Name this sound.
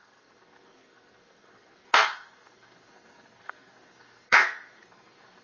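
hand claps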